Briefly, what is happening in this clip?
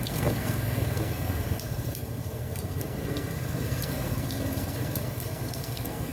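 Hotteok frying in oil on a flat steel griddle: steady sizzling over a low hum, with a few sharp metal clinks as a steel spatula and hotteok press strike the griddle.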